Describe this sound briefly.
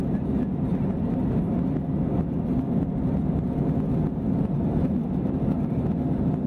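Steady, loud cabin noise of an Airbus A321-211 at takeoff thrust.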